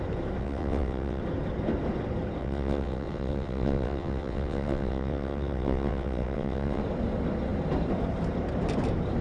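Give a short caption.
Inside a diesel railcar running along the line: the steady drone of the diesel engine mixed with wheel and rail noise.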